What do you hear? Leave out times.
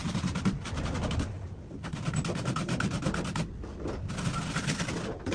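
Scraping and rubbing of gloved hands and a metal edge trim against drywall panel edges, in irregular stretches that cut off abruptly several times.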